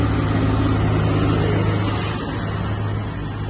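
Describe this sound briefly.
Street traffic and the running of a Hong Kong double-decker tram, heard from its upper deck as a steady low hum.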